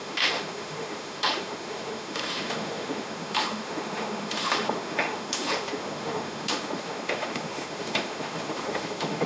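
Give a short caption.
AEG Lavamat L88489FL front-loading washing machine tumbling its drum.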